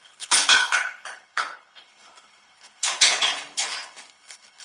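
Metal clattering: two bursts of sharp knocks and scraping rattles, about half a second in and again about three seconds in, the sound of a hand tool being handled against the heater's metal parts while stirring fire-starter gel into wood pellets.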